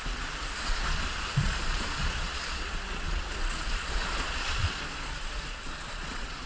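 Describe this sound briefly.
River water rushing and splashing around a kayak's bow in a small rapid, over a low rumble.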